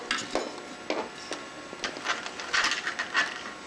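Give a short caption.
Irregular knocks, clicks and clatter of parts and tools being handled while a thermoelectric wine cooler is worked on. The sounds come in clusters with short gaps.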